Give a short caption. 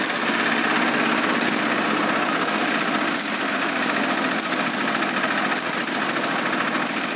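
A small engine running steadily without a break.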